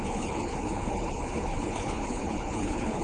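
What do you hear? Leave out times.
Steady rumble of a PaFaWag EN57 electric multiple unit running, heard from inside the passenger compartment: wheels on rail and motor noise, loud and even, with no separate knocks or changes.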